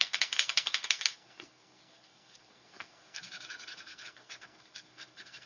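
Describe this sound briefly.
A Posca paint marker being shaken.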